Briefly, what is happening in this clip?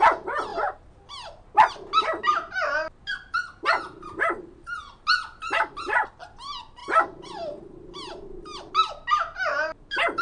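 Chickens clucking.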